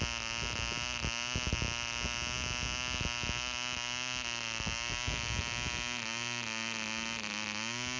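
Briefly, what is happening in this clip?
1957 E.D. Bee Mk II 1 cc model diesel engine being hand-started.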